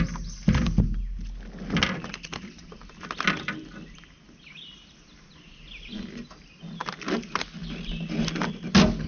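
Irregular clicks, knocks and rustles of a freshly caught bream being handled and unhooked in the hands on a fishing boat. There is a low rumble in the first second or so, and the loudest knock comes near the end.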